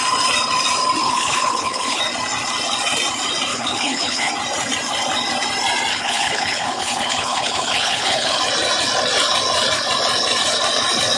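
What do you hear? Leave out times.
Eicher diesel tractor engine running steadily while it drives a water pump, with a rattling clatter, and water gushing from the pump's outlet pipe and splashing into the channel.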